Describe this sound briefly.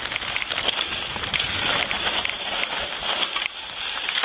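Mountain bike descending a rough dirt trail at speed: a steady rush of tyre noise over dirt and stones, broken by a dense run of sharp clicks and knocks as the bike rattles over the bumps.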